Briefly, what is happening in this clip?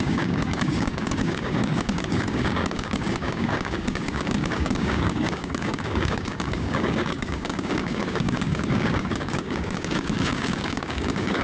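Aerial fireworks display: shell bursts and reports in a dense, continuous barrage with no gaps, over hissing spark fountains.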